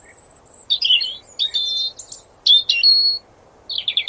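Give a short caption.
European robin singing.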